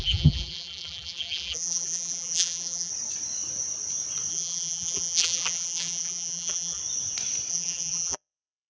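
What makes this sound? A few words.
bird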